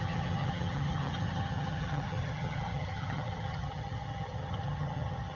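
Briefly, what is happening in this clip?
2014 Ram 1500 pickup's engine running as the truck pulls slowly away, the sound fading steadily as it gets farther off.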